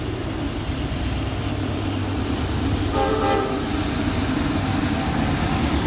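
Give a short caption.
Norfolk Southern freight train with two diesel locomotives on the head end, growing louder as the locomotives approach and pass.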